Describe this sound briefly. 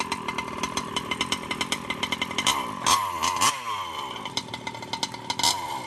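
Losi MTXL RC monster truck's electric motor whining as the throttle is repeatedly opened and let off.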